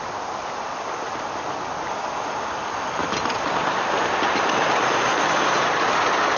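A 7¼-inch gauge miniature steam train with passenger cars running past, its rumble growing louder as it draws near. From about two and a half seconds in, the wheels click over the rail joints.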